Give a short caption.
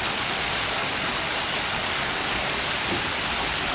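Steady rush of running water as a constant hiss.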